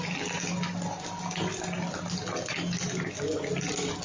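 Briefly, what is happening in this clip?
Batter-coated chilli fritters deep-frying in hot oil: a steady crackling sizzle of bubbling oil as a slotted spoon turns them.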